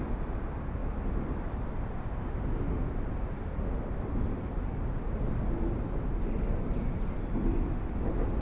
中山區新庄里, Taipei City - beneath the freeway lanes
Standing beneath the freeway lanes, Sound from highway traffic, Traffic Sound, Sound from highway, Aircraft flying through, Birds singing, Binaural recordings, Zoom H4n+ Soundman OKM II